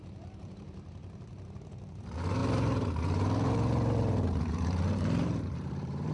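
Formula Offroad buggy's engine running steadily, then revved hard about two seconds in as the car pulls away, the revs rising and falling several times before easing back to a lower, wavering note.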